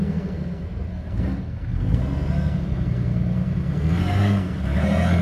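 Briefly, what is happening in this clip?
Off-road 4x4's engine revving hard in repeated surges, its pitch climbing several times and dropping back.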